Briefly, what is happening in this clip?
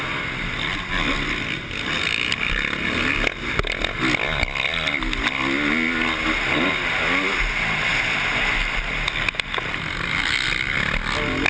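Motocross bike engine revving up and down as the rider accelerates and shifts around the track, heard from a camera on the bike, over a constant rushing noise.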